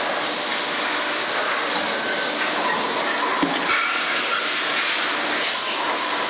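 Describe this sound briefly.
Steady, loud factory machinery noise, with a few sharp metal knocks and clanks as a heavy metal wheel is handled by an industrial manipulator.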